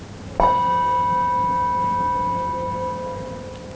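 Metal singing bowl struck once with a mallet about half a second in, then ringing on and slowly fading. It is sounded to open a guided meditation.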